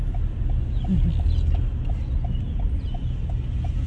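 Steady engine and road rumble inside a moving car, with the turn-signal indicator ticking evenly about three times a second.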